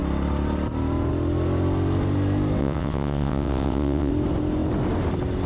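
Honda motor scooter's engine running at a standstill, then revving up as it pulls away, its pitch rising a little over half a second in and climbing again near the middle.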